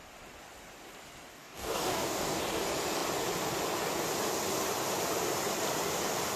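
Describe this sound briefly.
Muddy flash-flood water rushing steadily, with wind gusting on the microphone.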